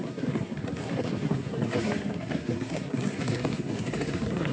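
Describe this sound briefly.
Plastic children's wagon wheels rolling over a gravel path: a steady rough rumble and crunch that starts suddenly.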